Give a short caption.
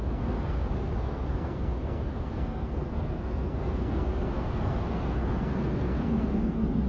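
Harbour tour boat's engine running steadily under way, a low drone over the rush of water from its wake.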